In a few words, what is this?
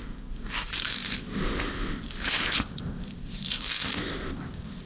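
footsteps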